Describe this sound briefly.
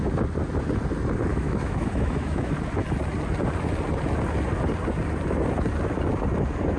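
Wind buffeting a microphone held out of the window of a moving vehicle, over the vehicle's engine and road noise.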